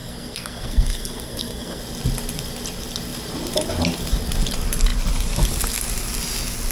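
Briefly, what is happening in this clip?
Batter sizzling as it fries in a hot pan.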